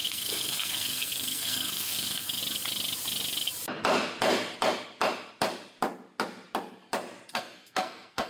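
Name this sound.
hammer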